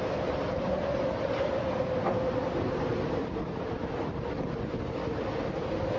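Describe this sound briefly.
Storm at sea heard from aboard or beside a ship: a steady loud rush of wind and breaking water with an unbroken drone underneath.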